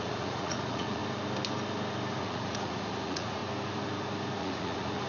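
Steady machine hum, a low drone with its overtones, with four faint, short clicks from hands working the lathe's four-jaw chuck during setup.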